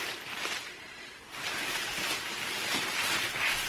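Black plastic bin bag crinkling and rustling as heavy velvet curtains are pulled and shifted inside it, easing off briefly about a second in before carrying on.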